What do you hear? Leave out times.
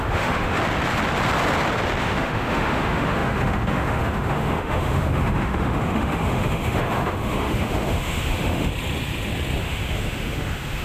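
Wind rushing over the microphone of a rider on a moving motor scooter, with the scooter's engine running underneath.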